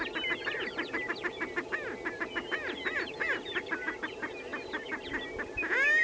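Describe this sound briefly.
A lek of greater prairie chickens calling: a steady low booming chorus underneath constant rapid cackling.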